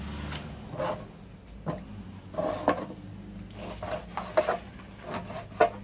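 A kitchen knife cutting crisp, papery layers of msemmen on a cutting board: irregular taps of the blade on the board, with rustling of the dry pastry as it is pulled apart by hand. The sound cuts off suddenly near the end.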